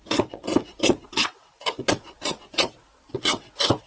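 Steel meat cleaver chopping through a carrot onto a wooden cutting board: a quick run of sharp chops, about three or four a second, with a short pause just before halfway.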